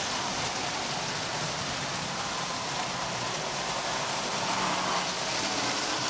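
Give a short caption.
O-gauge toy trains running on three-rail tubular track: a Lionel Illinois Central GP-9 diesel and a Marx 666 steam engine hauling hopper cars. Their electric motors whir and their metal wheels rattle over the rails in a steady clatter that swells a little as the trains pass close.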